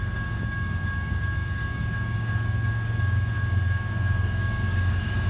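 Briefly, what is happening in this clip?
Railroad crossing warning bell ringing as the crossing lights flash and the gates lower.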